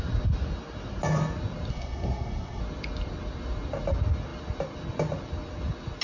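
Metal ladle clinking against a stainless steel pot and a ceramic bowl as soup is ladled out. One sharp clink comes about half a second in, followed by several lighter taps.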